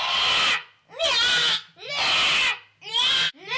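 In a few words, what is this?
child voice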